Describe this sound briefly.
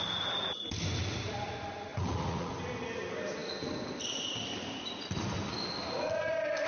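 Volleyball rally in an echoing sports hall.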